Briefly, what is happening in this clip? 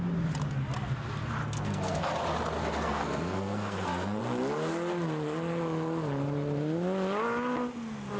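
Rally car engines revving hard through a tight bend, the pitch rising and falling with throttle and gear changes.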